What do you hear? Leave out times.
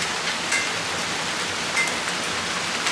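Steady rain shower falling with an even hiss, broken by frequent sharp taps of single drops striking close by.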